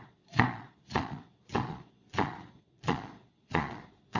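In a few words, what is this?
knife chopping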